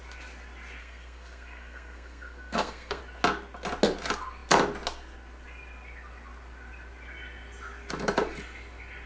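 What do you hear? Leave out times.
Crisp snaps and rustles from leaves being pulled off Hoya vine cuttings by hand, over a steady low hum. The snaps come in short bunches.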